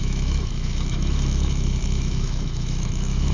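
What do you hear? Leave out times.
Two-wheel-drive motorcycle's engine running steadily under load as it pushes through snow, its note dipping briefly a few times.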